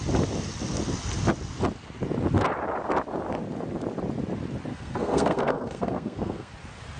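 Storm wind gusting against the microphone, loud and uneven, rising and falling with the gusts.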